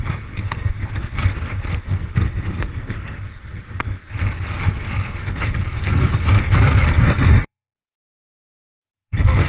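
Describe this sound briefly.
Mountain bike riding fast down a rocky gravel trail, heard from a GoPro mounted on the bike: a steady rumble of tyres on stones and the bike rattling, with wind buffeting the microphone.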